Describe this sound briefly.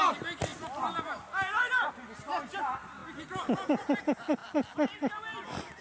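Players and spectators shouting on a football pitch.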